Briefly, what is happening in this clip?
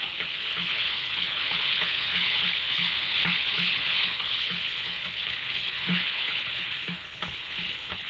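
Steady hiss with scattered clicks and pops from the worn optical soundtrack of a 1930s film, and no other sound.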